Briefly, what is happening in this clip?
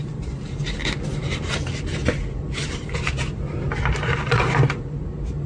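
Handling noise from a Zippo arc lighter insert and its box: scattered small clicks, taps and rubbing of the metal insert against the cardboard box and its foam tray.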